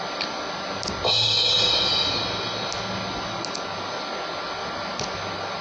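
One crash cymbal hit from a drum-machine sample of an 18-inch Sabian crash, about a second in, ringing out and fading over about a second and a half. A few faint short clicks come before and after it.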